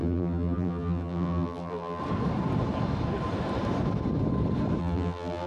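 Steady low roar of waterborne firework fountains spraying sparks, with a faint thin tone slowly falling in pitch.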